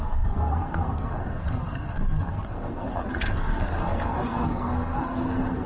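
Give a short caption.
City street traffic noise heard from a moving bicycle.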